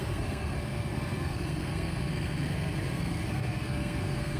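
Steady low rumble of street traffic: motorbike and vehicle engines running.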